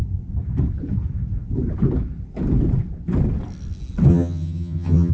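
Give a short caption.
Irregular knocks and thumps with rustling and a low rumble close to the microphone: gear and rod handling in a small aluminum jon boat during a fight with a big blue catfish.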